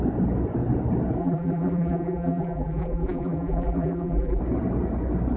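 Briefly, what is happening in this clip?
Cabin noise of a Bombardier Dash 8-100 twin turboprop in flight: the engines and propellers make a steady, loud low drone with a steady hum tone running through it.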